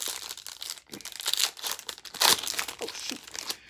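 Foil trading-card pack being torn open and its wrapper crinkled in the hands: a run of rustling, crinkling bursts, loudest around the middle, dying down near the end.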